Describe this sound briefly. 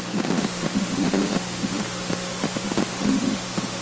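Steady low electrical hum, with faint irregular clicks and ticks scattered through it.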